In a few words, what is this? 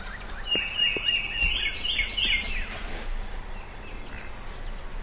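turkey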